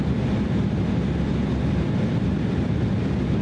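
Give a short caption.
Steady cabin noise of an Embraer E170 airliner on descent: the low rumble of its twin GE CF34 turbofan engines and the air rushing past the fuselage, with a faint steady whine above it.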